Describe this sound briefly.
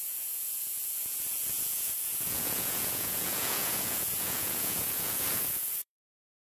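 Longevity Weldmax 185i plasma cutter.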